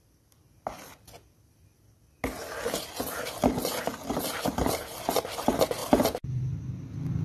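Metal spoon stirring thick malpua batter in a metal bowl, scraping and knocking against the sides in quick strokes, after a near-silent start with a couple of light ticks. Near the end it gives way to a quieter steady low hum.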